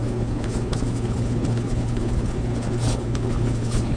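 Pencil writing on paper: faint scratching strokes as a word is written, over a steady low hum.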